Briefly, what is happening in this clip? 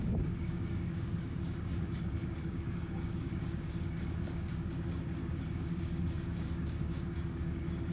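A boat engine runs at a steady low drone with a constant hum.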